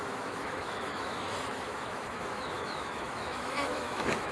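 Honey bees from a newly installed package buzzing steadily over an open hive's frames. A louder buzz drops in pitch about four seconds in.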